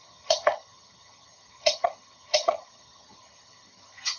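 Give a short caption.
Push buttons on a benchtop signal generator being pressed to key in a 2 Hz sine wave setting.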